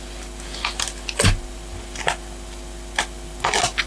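Scattered small clicks and taps of paper, sticker and fingernails against a tiny planner's card pages as it is handled. About six separate clicks, two of them quickly together near the end.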